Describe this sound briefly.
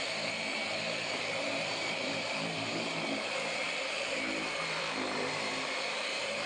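Handheld electric polisher with a foam pad running steadily while buffing car paint, a continuous motor whir with a hiss from the pad on the panel.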